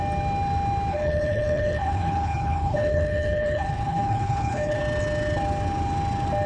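Railway level crossing warning alarm sounding a steady two-tone hi-lo signal, each tone about three-quarters of a second, warning that a train is approaching. Under it is the low rumble of a diesel locomotive pulling a passenger train in slowly.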